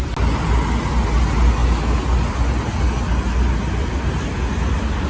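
Steady low rumble of outdoor background noise, with a fainter hiss above it.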